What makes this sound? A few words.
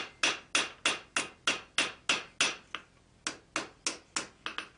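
hammer on anvil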